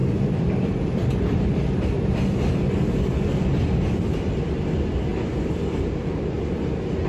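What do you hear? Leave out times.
R142 subway car at a station.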